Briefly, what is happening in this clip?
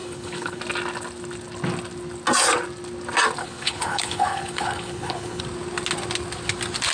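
Kitchen handling sounds at a wok.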